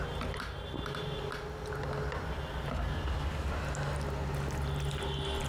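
Bare fingers squishing and mixing wet curry into rice: soft sticky squelches and scattered small clicks, over a steady low hum.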